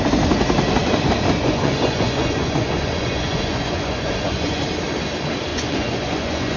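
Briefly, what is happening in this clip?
Freight cars (autoracks, tank cars and a covered hopper) rolling past on the rails, their wheels clattering steadily with a couple of brief high-pitched wheel squeals.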